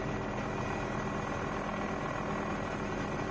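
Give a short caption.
Steady engine drone of the aircraft carrying the camera, heard from on board: a constant hum with a thin high whine.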